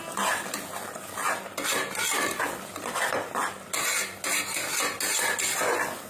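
A spoon stirring spice powders into a frying tomato masala in a cooking pot, scraping and clinking against the pan in irregular strokes.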